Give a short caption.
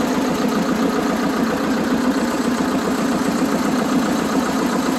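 Vladimirec T25A1 tractor's two-cylinder air-cooled diesel idling steadily, with the loping two-cylinder beat that makes it sound like an old John Deere.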